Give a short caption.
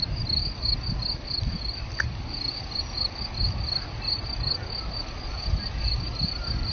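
Crickets chirping in a steady, evenly repeated high-pitched trill.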